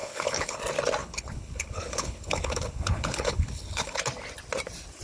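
Oyster shells clattering as tongs and fingers pick through a stainless-steel pot of cooked oysters: irregular hard clicks and knocks of shell on shell and on metal.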